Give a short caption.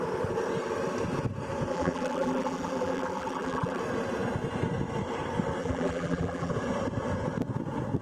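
CrossRC BC8 Mammoth 8x8 RC truck's electric motor and drivetrain gears whining steadily as it crawls slowly over rock.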